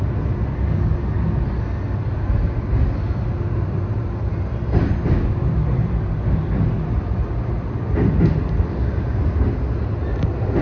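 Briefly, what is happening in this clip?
Electric commuter train running, heard from inside the car: a steady low rumble with a few clacks of the wheels over rail joints.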